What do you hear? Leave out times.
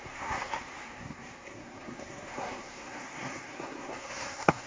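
Snowboard sliding and scraping over snow, with wind buffeting the microphone.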